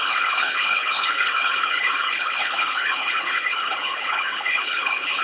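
Steady rain falling on wet paving, an even hiss, with several faint, steady high-pitched tones running through it.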